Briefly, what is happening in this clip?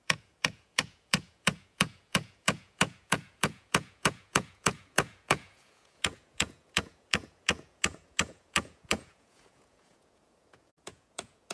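Nails being driven into split birch poles with the back of a hatchet.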